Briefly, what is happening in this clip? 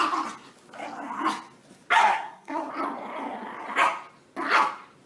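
Puppies (Yorkshire terriers and a papillon) growling and yapping as they play-fight and tug over toys: repeated short sharp barks with rumbling play growls between them.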